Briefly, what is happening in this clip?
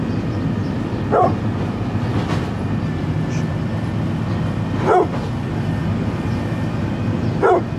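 Brindle pit bull barking at intervals, about thirteen short barks, some single and some in quick pairs, over a steady low background hum.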